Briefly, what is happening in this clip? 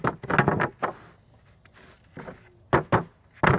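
Pressure-treated wooden fence pickets being laid down and shifted on sawhorses, knocking and clattering against each other and the sawhorses in irregular clusters with short pauses between.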